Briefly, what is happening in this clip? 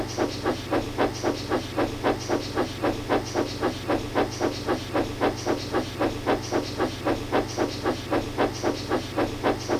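Steam locomotive chuffing.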